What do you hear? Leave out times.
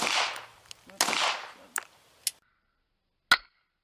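Semi-automatic pistol fired rapidly at several targets.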